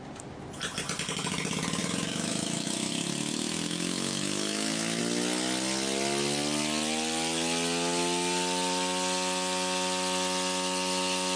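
An open scroll compressor with its top shell removed starts up: a fast clatter of clicks about half a second in, then a whine that rises steadily in pitch as the motor ramps up in speed on a variable-speed drive and levels off into a steady whine. A steady hiss runs underneath as air and oil mist blow out of the exposed scrolls.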